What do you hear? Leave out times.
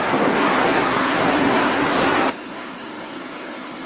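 Steady rushing of a river running high with snowmelt.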